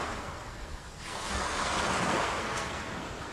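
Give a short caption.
Small sea waves breaking and washing up on the beach, the rushing surf rising and falling in a few surges.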